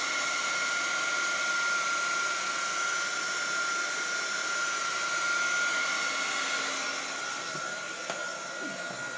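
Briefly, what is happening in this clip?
Small handheld heat gun running steadily, its fan blowing with a steady whine, used to soften a cable's plastic jacket so it can be stripped.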